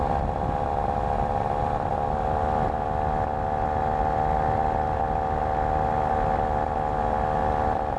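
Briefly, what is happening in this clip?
Engine of a Dragonfly SSDR microlight trike running at a steady cruise throttle in flight, a continuous drone at an almost unchanging pitch, with some wind rumble.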